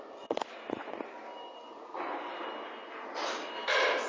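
A quick cluster of sharp knocks about half a second to a second in, followed by rustling noise and another loud burst near the end.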